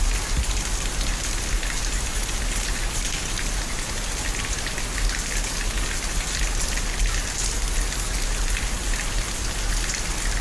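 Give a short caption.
Rain falling steadily, with many small separate drop ticks, over a constant low rumble.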